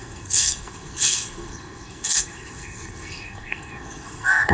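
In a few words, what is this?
footsteps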